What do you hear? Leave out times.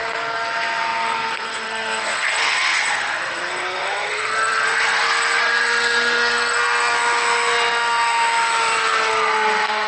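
Radio-control Polaris float plane's tail-mounted motor and propeller whining in flight, the pitch sliding up and down as it passes.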